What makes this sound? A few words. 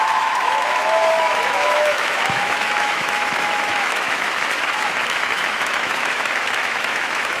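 audience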